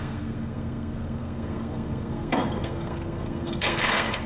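A steady low mechanical hum. A single sharp knock comes about two and a half seconds in, and a short clattering rattle follows near the end.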